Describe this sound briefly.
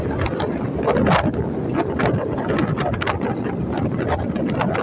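Wind buffeting the microphone of a moving motorcycle, with the motor and road noise running beneath.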